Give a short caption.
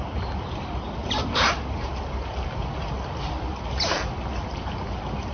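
A spade blade driven into lawn turf and soil.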